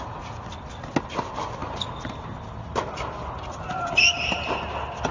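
Tennis ball struck by racquets during a doubles rally: sharp pops about a second and a half apart, with a brief high squeak about four seconds in.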